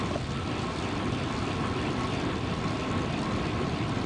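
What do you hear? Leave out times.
Wind and road noise from a moving bicycle.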